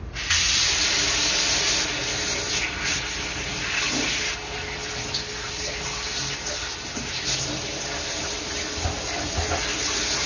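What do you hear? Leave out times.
Kitchen sink tap running as hands are washed.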